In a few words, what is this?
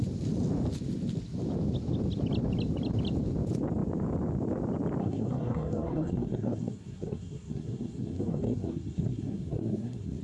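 wind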